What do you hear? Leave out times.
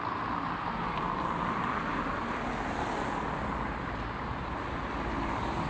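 A car driving past close by on a cobblestone street, its tyres rumbling over the stone setts.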